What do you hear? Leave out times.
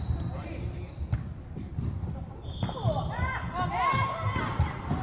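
Volleyball rally on an indoor hardwood court.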